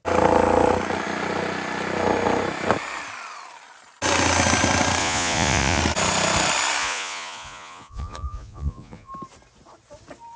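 Reciprocating saw cutting through a rough-cut 2x4, in two steady runs of about four and three seconds that each start abruptly. Near the end, chickens cluck faintly.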